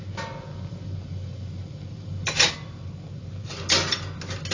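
Sharp clinks and knocks of kitchenware against a cooking pot: one about half a second in with a brief ringing, another near the middle, and a quick cluster near the end, over a steady low hum.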